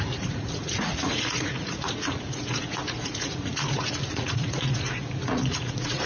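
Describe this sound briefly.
A spatula stirring thick palm-jaggery halwa paste in a non-stick pan, with ghee being worked in: irregular soft squelches and scraping clicks as the paste folds over and the spatula drags along the pan, busier in two stretches.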